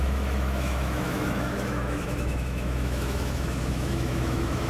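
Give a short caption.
Heavy diesel self-loader trucks driving slowly past one after another, their engines running with a low rumble whose pitch shifts up and down several times.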